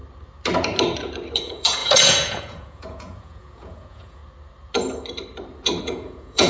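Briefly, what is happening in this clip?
Metal-on-metal clinks and knocks from steel parts and tools handled on a shaper spindle, as pieces are taken off during a spindle swap. They come in two bursts of clatter.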